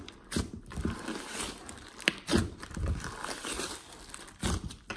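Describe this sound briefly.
Hands squishing and kneading glossy slime mixed with clay and glitter, making a steady run of irregular clicks, pops and crackles as it is folded and pressed.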